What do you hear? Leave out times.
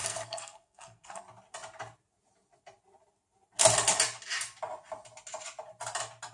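Hand screwdriver turning screws into the metal chassis of a Sony VAIO VGX-XL computer: scattered clicks and scrapes of metal on metal.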